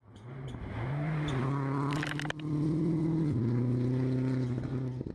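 Rally car engine running hard at high revs: the note steps up in pitch about one and a half seconds in, a few sharp cracks come just past two seconds, and the note drops back about three and a half seconds in before cutting off abruptly near the end.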